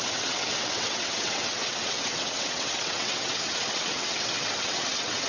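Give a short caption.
Tall water jets of a Villa d'Este garden fountain spraying and splashing down in a steady rushing hiss.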